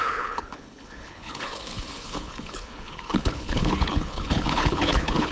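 Mountain bike rolling fast down a rough dirt trail, rattling and clattering: tyres running over rocks, roots and loose ground and the bike knocking, denser and louder from about three seconds in. It opens with a sudden burst of noise that fades over about a second.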